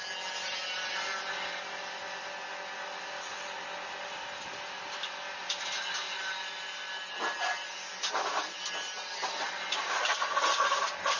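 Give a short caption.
Sheet-metal parts of a thresher being handled and fitted by hand.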